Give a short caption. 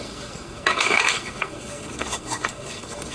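Threaded steel rod being fed and turned through the nut of a wooden long-reach clamp: metal rubbing and clicking.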